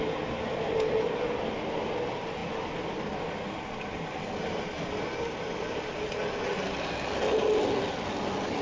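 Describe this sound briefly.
Tri-ang Hornby model freight train running on the track, heard from a wagon within the train: a steady motor hum with the rattle of the wheels over the rails.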